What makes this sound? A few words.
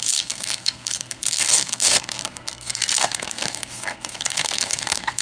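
card pack wrapper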